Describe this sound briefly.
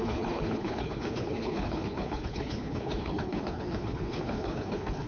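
Electric train passing close by on the JR Nanao Line: wheels rumbling on the rails with repeated clacks over the rail joints.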